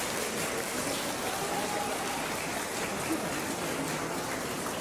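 A steady, even hiss with faint voices mixed in.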